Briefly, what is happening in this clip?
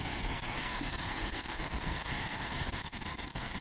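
Potatoes deep-frying in a pot of hot oil over a wood campfire: a steady sizzling hiss with fine crackles running through it.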